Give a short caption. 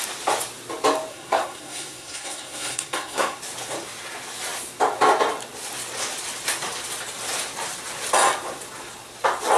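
Small laser-cut wooden model-plane parts handled and set against each other and the work table: irregular light clicks, taps and clatter.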